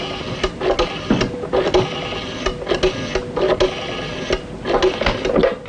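A telephone being dialled: a run of mechanical clicks and whirring through several digits, with a faint steady tone underneath.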